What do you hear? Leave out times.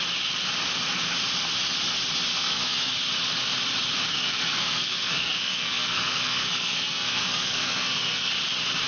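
Motorcycle engine running steadily at cruising speed, with wind rushing over the microphone of a camera mounted on the bike.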